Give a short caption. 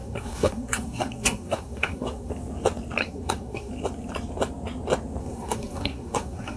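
A person chewing and crunching mouthfuls of seasoned vegetable namul and kimchi close to a clip-on microphone.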